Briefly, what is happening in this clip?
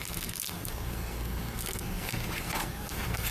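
Thin plastic wrapping crinkling and crackling as a bagged hair trimmer is handled and pulled out of its moulded pulp tray.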